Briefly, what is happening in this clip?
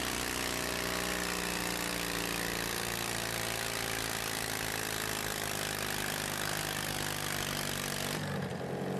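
A modified Super Stock garden tractor's engine running under load as it pulls a weight-transfer sled, a steady multi-tone engine sound.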